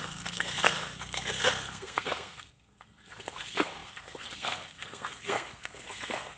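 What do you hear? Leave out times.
Repeated splashing as hands scoop muddy water and throw it out of a shallow stream, bailing a stretch dry to catch fish.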